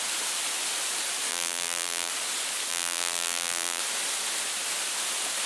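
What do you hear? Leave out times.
Small waterfall pouring over a rock ledge and splashing onto the rocks below: a steady, unbroken rushing hiss.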